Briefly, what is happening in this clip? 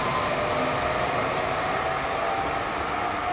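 Meitetsu electric train accelerating, its motors whining in several tones that glide upward over the rumble of wheels on rail.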